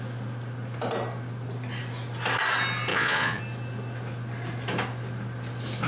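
Metal cookware and utensils clattering: a few separate clanks and knocks, the loudest cluster about two and a half seconds in, over a steady low hum.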